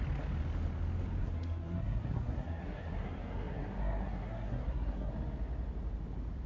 Berlin: Vermessungspunkt Maybachufer / Bürknerstraße - Klangvermessung Kreuzkölln ::: 02.12.2010 ::: 19:23